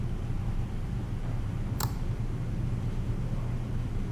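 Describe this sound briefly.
Steady low hum with a few short, sharp clicks.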